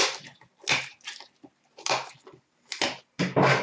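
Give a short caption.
Handling noises.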